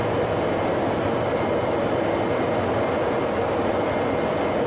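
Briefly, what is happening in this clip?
Steady rush of airflow and engine noise on the flight deck of a four-engine jet airliner climbing out after takeoff, with faint steady high-pitched tones over it.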